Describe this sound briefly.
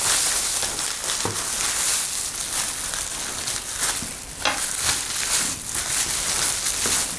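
Clear plastic bag crinkling and rustling as gloved hands press and flatten a peeled root inside it on a plastic cutting board, with a few sharp taps.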